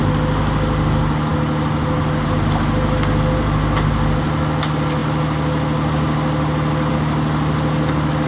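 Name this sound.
boat engine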